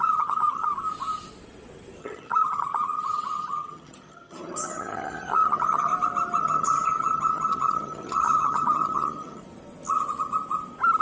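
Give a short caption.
Zebra dove (local perkutut) cooing.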